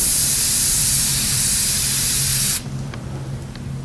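Airbrush spraying, a steady air hiss that cuts off abruptly about three-quarters of the way through as the trigger is released. A faint low hum continues underneath.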